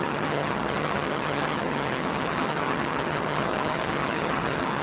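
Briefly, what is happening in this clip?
Small mountain stream rushing steadily over a rocky riffle into a pool.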